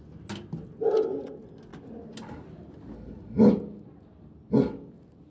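A dog barking in a kennel, three separate barks with pauses of about a second or more between them, mixed with knocks and rubbing from a handheld phone.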